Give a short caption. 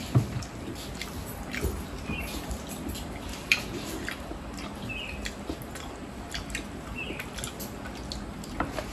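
Wet mouth sounds of people eating rice and vegetable curries by hand: chewing and lip-smacking, with many small irregular clicks.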